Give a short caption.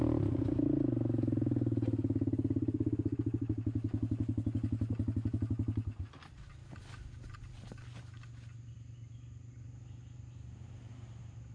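ATV engine running under throttle over a rough trail, its pitch rising and falling, with clattering knocks from bumps.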